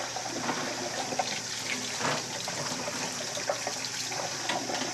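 Tap water running into a stainless steel sink, splashing irregularly as a freshly caught amago is rubbed clean under the stream by hand.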